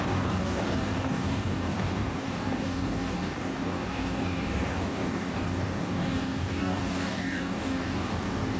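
Heavy diesel construction machinery running steadily with a dense low engine hum. A few faint, short high squeals come through over it.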